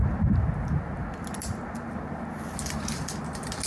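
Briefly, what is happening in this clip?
Rock-climbing gear and rope being handled: scattered sharp clicks and light scrapes.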